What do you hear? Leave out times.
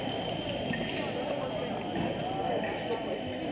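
Indistinct chatter of many voices talking at once in a large sports hall.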